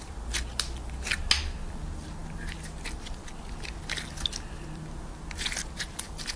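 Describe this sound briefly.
Soft homemade yellow slime being stretched, folded and squeezed by hand, giving off irregular sharp clicks and crackles.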